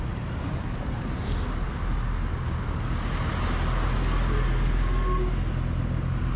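Road traffic passing close by: a vehicle's engine and tyre noise builds to a peak past the middle, then eases, over a steady low rumble.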